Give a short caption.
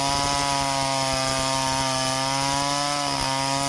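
Gasoline chainsaw rip-cutting lengthwise through a log in freehand milling.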